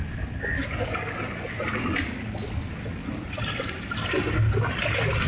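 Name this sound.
fish splashing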